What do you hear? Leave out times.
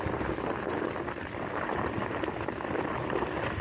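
Wheels rolling over dry fallen leaves and gravel: a steady crackling crunch, with a few sharp clicks.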